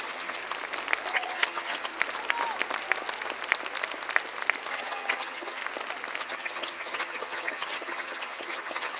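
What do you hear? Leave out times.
Audience applauding.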